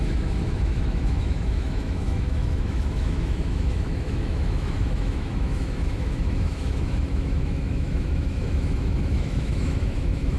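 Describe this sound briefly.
Empty coal hopper cars of a CSX freight train rolling past: a steady low rumble of wheels on rail.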